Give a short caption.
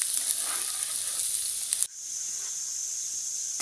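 Chopped garlic sizzling in hot oil in a nonstick pot, with the scrape and tap of a wooden spatula stirring it. The steady sizzle changes level abruptly several times.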